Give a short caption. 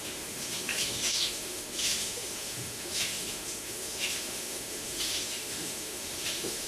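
Water pouring and dripping steadily, with many sharp splashes and drips mixed into the flow.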